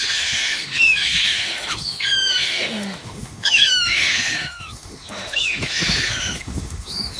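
A flock of gulls squabbling over food on the ground, calling over one another: shrill, falling squawks that come in overlapping bursts about once a second.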